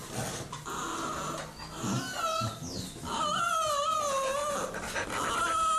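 Dog whining to be fed: soft snuffling at first, then high, wavering whines from about one and a half seconds in, drawn out and loudest in the second half.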